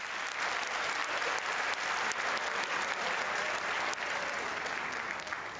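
Studio audience applauding, a dense patter of many hands clapping, holding steady and then tapering off near the end.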